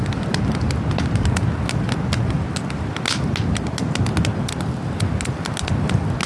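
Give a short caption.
Firewood burning in a bonfire: irregular sharp pops and snaps, some loud, over a steady low rumble.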